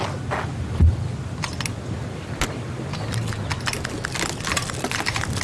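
A spade bit boring into a wooden log stump, with scattered sharp clicks and crunches of wood that grow denser in the second half. There is a heavy thump about a second in and a single sharp snap near the middle.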